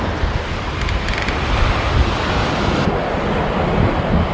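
Ocean surf washing onto a beach, with wind buffeting the microphone.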